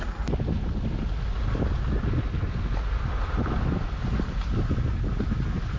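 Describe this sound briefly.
Heavy wind buffeting on the microphone over the steady road rumble of a Jeep Wrangler driving along a gravel road.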